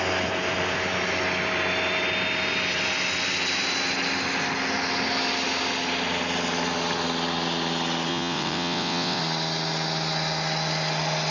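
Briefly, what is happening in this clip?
Eurocopter MH-65 Dolphin helicopter running on the ground during startup: a steady turbine rush and whine from its engines and turning rotor.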